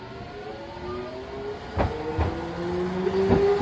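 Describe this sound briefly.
Hiroshima Electric Railway 3800-series tram pulling away from a stop.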